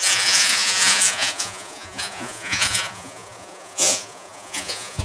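Small plastic Lego pieces clattering onto a wooden tabletop as they are tipped out, about half a second in, then several separate clicks and taps as pieces are picked up and set down.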